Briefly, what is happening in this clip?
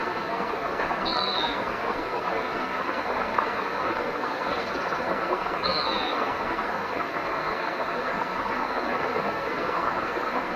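Mountain stream running steadily.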